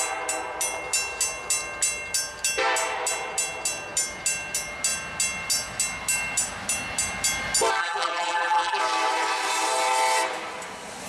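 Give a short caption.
Grade-crossing warning bells ring rapidly and evenly throughout.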